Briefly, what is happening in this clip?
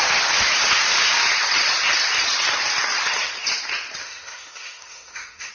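Audience applauding.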